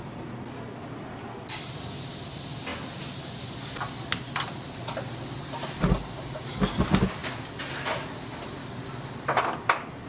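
Kitchen work sounds: a steady hiss comes on about one and a half seconds in. In the second half dishes and utensils click and clatter, with a few dull knocks.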